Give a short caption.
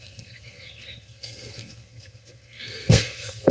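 Hands digging through loose soil in a potato grow tote: faint rustling.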